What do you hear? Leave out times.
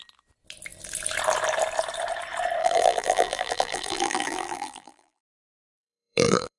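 A few clinks of ice or glass.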